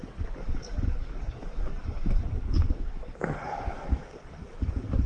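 Shallow river current rippling over a stony bed, with wind and handling bumps on the microphone and a short scraping noise a little past halfway.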